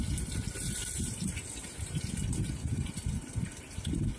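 Chopped onions scraped from a steel plate into hot oil, sizzling as they start to fry, with low knocks and bumps from handling.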